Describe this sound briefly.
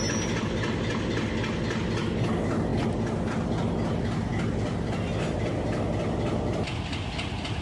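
Pakistan Railways Hitachi PHA-20 diesel-electric locomotive running as the train pulls out, with the wheels clattering over the rail joints.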